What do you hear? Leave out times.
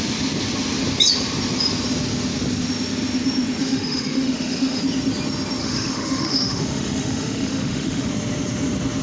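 Soviet-built ER9M electric multiple unit running past along a platform.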